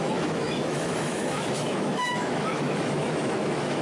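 Interior of a vintage streetcar running along the track: a steady rumble and rattle of the car body and wheels, with a brief high ringing tone about halfway through.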